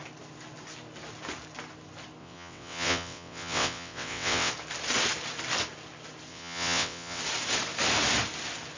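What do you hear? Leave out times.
Handling noise.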